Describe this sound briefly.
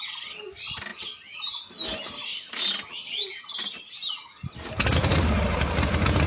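Small electric motor of a miniature homemade juice crusher switching on suddenly and running steadily with a fast buzzing whir.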